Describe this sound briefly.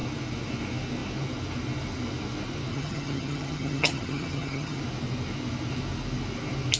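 Steady low hum with about ten short, sharp clicks scattered through it.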